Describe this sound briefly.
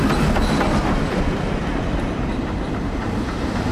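Steam locomotives running by, the sound following the picture across several scenes.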